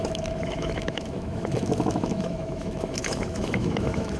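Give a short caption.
Fishing boat's engine running steadily, with frequent sharp clicks and knocks over the hum.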